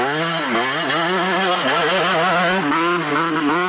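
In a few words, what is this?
dirt bike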